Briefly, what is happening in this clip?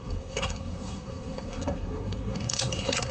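Metal clinks, knocks and scrapes of gearbox parts being handled and fitted in the open crankcase half of a Suzuki RM85 two-stroke engine.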